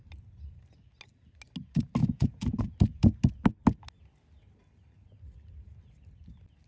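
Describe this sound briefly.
Wooden pestle pounding ingredients in a mortar.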